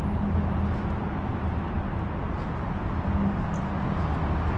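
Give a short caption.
Downtown street traffic: a steady wash of car engines and tyre noise.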